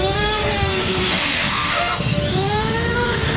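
Handheld electric power tool, such as an angle grinder or sander, working the wooden roof ribs of a truck cabin frame. Its motor pitch rises and falls in slow swells as it is pressed into the wood and eased off.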